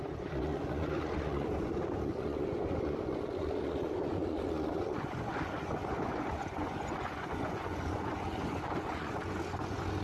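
Motorcycle engine running steadily as it is ridden, heard from the rider's seat over road and wind noise; its hum weakens about halfway through.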